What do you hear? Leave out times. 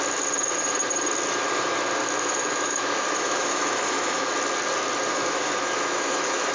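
Bridgeport vertical milling machine running.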